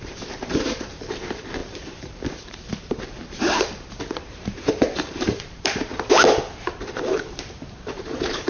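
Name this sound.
shoelace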